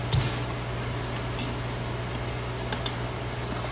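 A few faint clicks of a computer mouse button, including a quick pair about three seconds in, over a faint steady hum.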